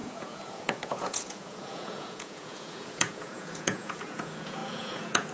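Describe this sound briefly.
Small 3D-printed plastic support material and raft being broken and picked off a printed part by hand: scattered faint clicks and snaps.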